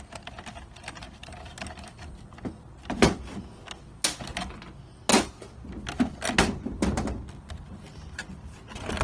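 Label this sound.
electric drill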